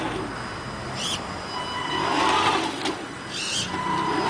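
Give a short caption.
Electric drive motor and gearbox of a Tamiya Knight Hauler RC tractor truck whining, the pitch rising and falling several times as it speeds up and slows down, over a rough rattle of its tyres on brick paving.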